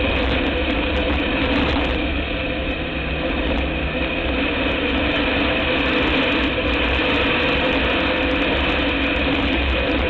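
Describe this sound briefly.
Dirt-track race car's engine running, heard from a camera mounted on the car: loud and steady, with small rises and falls in pitch.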